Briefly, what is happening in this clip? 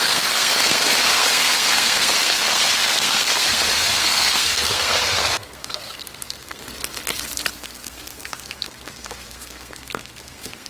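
Tiny frogs deep-frying in a wok of hot oil.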